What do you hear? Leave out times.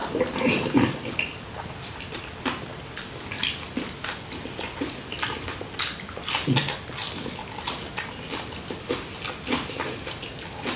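Close-up eating sounds of a man eating rice by hand off a banana leaf: chewing, wet lip smacks and the squish of curd rice being squeezed in the fingers, with irregular clicks and a few louder smacks.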